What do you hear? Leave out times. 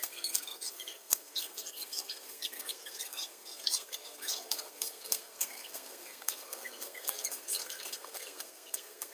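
A hoe chopping into weedy ground and roots, many short sharp strikes at an uneven pace, while small birds chirp busily over it.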